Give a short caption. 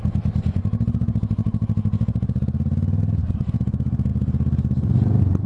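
Kawasaki ER-6n's parallel-twin engine running under way in traffic, its note rising and dropping several times with throttle and gear changes.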